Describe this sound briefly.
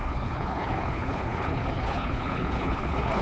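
Electric passenger train running along an elevated track, heard from inside the carriage: a steady rumble of wheels and motors.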